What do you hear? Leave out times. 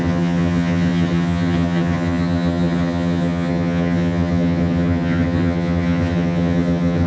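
Providence & Worcester freight train's cars rolling steadily across a steel truss bridge, a continuous rumble of wheels on rail.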